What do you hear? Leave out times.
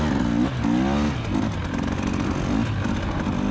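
Enduro dirt bike engine heard from on board while riding, revving up and down as the throttle is worked.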